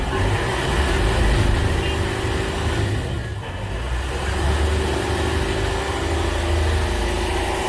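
Ferry boat's engine running under way with a steady low rumble, over water rushing and splashing along the hull. The sound swells twice as the boat pushes through the chop.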